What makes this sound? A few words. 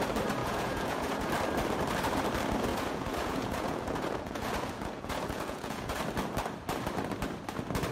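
firecrackers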